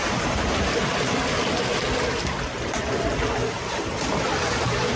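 Sea water rushing and splashing past the stern of a sailing catamaran under way, a steady wash with a couple of faint clicks.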